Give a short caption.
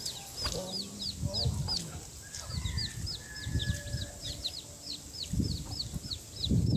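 Chickens clucking.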